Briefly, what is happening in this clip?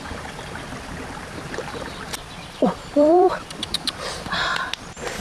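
Steady outdoor ambience of flowing stream water with a few faint bird chirps.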